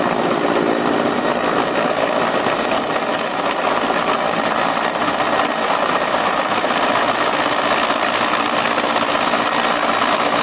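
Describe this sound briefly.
Helicopter flying low and hovering with a load slung on a long line, its rotor and engine noise loud and steady.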